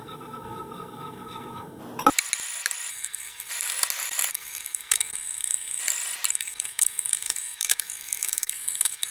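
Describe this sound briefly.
Wire whisk beating Yorkshire pudding batter in a glass bowl: irregular clicks and scraping of the metal tines against the glass, thinning out to occasional taps.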